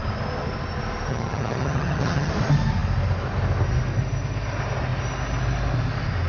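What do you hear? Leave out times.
Semi-truck's diesel engine running at low revs while the tractor manoeuvres to couple to a container chassis.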